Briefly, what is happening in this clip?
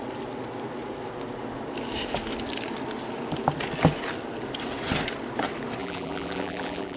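Scattered rustles and scratchy clicks in a plastic tub of cardboard egg crates holding dubia roaches, over a steady hum.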